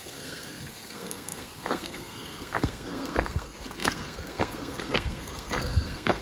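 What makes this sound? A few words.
footsteps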